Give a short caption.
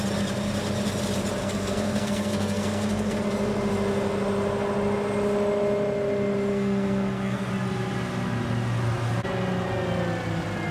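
Heavy diesel machinery engine running steadily at high revs during maize chopping and hauling.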